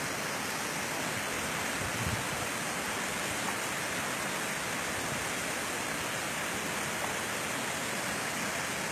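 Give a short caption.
A large waterfall pouring down a rock face onto rocks and into a pool: a steady, unbroken rushing of falling water.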